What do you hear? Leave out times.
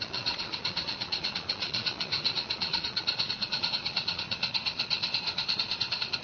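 Roundhouse 'Jack' 0-4-0 live-steam garden-railway locomotive chuffing along at a steady pace, with a rapid, even run of exhaust beats. It grows a little louder as it approaches.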